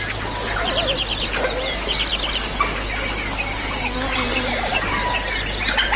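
Dawn chorus of small birds: many short chirps and trills from several birds at once, over a faint steady high tone.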